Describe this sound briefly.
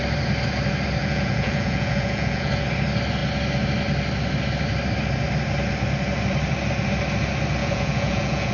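Hitachi Zaxis 210 excavator's diesel engine running at a steady idle.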